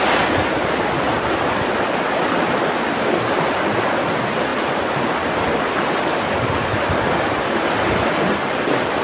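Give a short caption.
Muddy stream rushing and churning over a small rapid, a steady rush of water.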